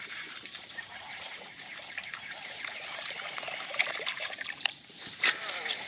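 Water trickling and splashing close by, with three sharp knocks about three and a half, four and a half and five seconds in.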